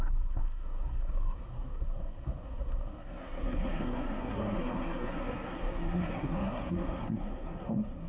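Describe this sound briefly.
Whitewater from breaking shorebreak washing and splashing over the nose of a surfboard, with deep wind rumble on the microphone.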